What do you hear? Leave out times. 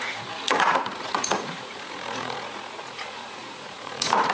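Two Metal Fight Beyblade spinning tops, Lightning L-Drago and Meteo L-Drago, whirring as they circle a plastic stadium, with sharp clacks each time their metal wheels strike.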